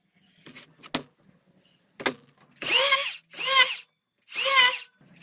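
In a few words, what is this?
drill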